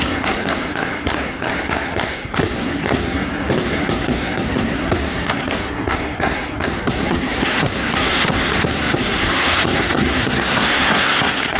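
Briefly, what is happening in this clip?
Consumer aerial fireworks firing in quick succession: a dense string of launch thumps and bursting cracks.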